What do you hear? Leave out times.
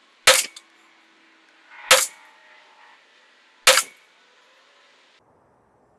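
Five gunshots from a PSA Jakl 300 Blackout pistol firing 110-grain Hornady V-Max rounds.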